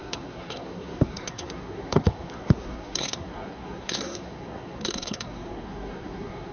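Hand ratchet wrench clicking in three short bursts as it runs in the mounting bolts of a new A/C compressor, after a few sharp metal knocks.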